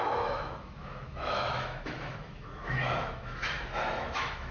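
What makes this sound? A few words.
breathing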